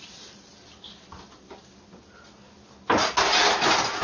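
A metal spatula scraping and stirring potatoes in a hot skillet, starting suddenly about three seconds in as a loud, scratchy run of strokes. Before that only a faint hiss.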